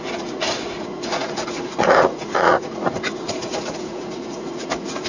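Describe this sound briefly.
Plastic 3D-printer filament spools being handled and slid onto plastic pipe axles in a homemade drying rack: scattered light clicks, knocks and scrapes.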